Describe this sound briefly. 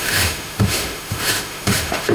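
Garlic press working: scattered knocks and clicks as garlic cloves are pressed, with a few short ringing clinks of metal against a bowl.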